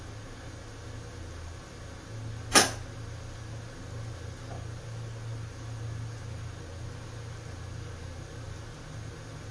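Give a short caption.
A low, steady rumble.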